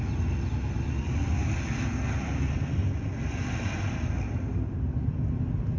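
Ford pickup being pulled out by its Badland 12,000 lb electric winch under heavy load, with a steady low rumble of engine and winch. A higher hiss on top eases off about four and a half seconds in.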